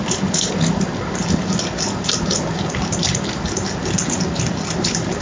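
Foil spice sachet crinkling and rustling as masala powder is shaken out of it over raw chicken pieces, heard as a string of short crackles, over a low steady hum.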